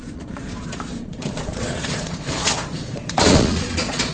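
Shuffling and handling noise as a person crawls out from under a kitchen sink, then a single loud knock from the sink cabinet door about three and a half seconds in.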